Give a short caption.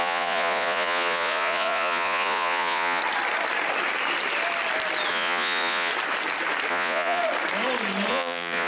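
A congregation applauding, dense steady clapping that tapers slightly, with scattered shouts and whoops from the crowd.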